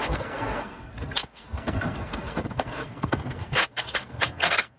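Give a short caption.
Metal hand tools clicking and clinking against a Nissan VQ37VHR engine on an engine stand during teardown.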